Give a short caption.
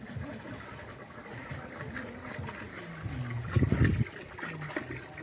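Water pouring from a large plastic water jug into a metal cooking pot, a steady trickling splash.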